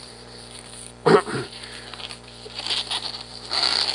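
Latex twisting balloon squeaking as it is twisted: one loud squeak falling in pitch a little over a second in, then rubbing squeaks of latex on latex as the balloon is worked by hand.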